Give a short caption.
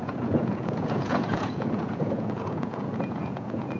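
Open game-drive vehicle driving over a rough dirt track.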